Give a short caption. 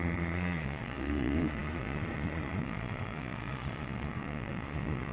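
Low-powered motorcycle running on the move.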